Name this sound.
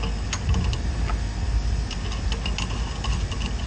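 electric screwdriver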